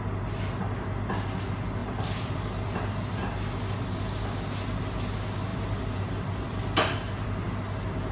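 Steady mechanical hum of a kitchen appliance, with a few light clicks and one sharp clatter of cookware about six and a half seconds in.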